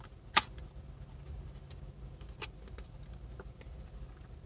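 Cardboard pastry box being handled and opened: a sharp click about half a second in, a fainter one a couple of seconds later, and small rustling ticks over a low steady hum.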